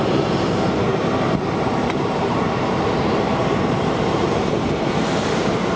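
Steady rushing noise of jet aircraft engines running on an airport apron and taxiway, with no distinct whine or changes.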